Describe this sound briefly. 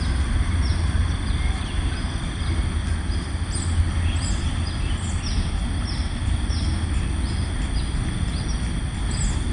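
Outdoor riverside ambience: a low steady rumble under a steady high-pitched hum.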